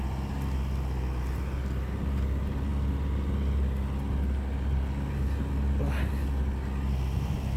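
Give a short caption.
Off-road vehicle's engine running steadily under load with a low drone, heard from inside the cab while climbing a steep slope.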